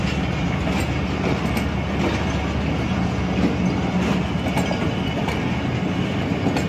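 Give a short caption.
Pakistan Railways passenger coaches rolling past close by: a steady rumble with wheels clattering over the rail joints.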